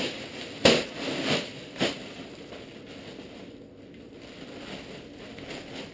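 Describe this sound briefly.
Ice cubes poured from a large plastic bag into a plastic bucket around a copper condenser coil, clattering and crunching.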